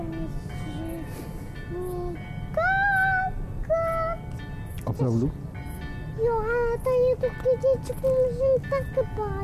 bells from Saint Vitus and Strahov Monestary
20 September 2011, 18:00